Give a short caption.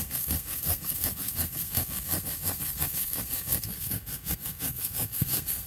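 Hand saw cutting through a fallen branch for firewood.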